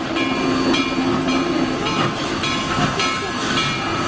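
Steam locomotive working slowly, its exhaust beating about twice a second with steam hissing between the beats.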